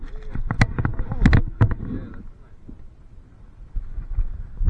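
Close handling noise from a fishing landing net and line being worked by hand: rustling, with a few sharp knocks about a second in and another near the end.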